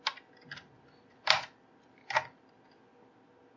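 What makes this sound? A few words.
handling clicks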